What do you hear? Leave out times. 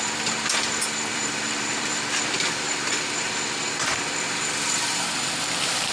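Car engine running steadily.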